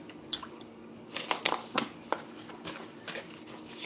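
Light handling noises on a workbench: a handful of short rustles and clicks as the knives and a piece of sandpaper are picked up, over a faint steady hum.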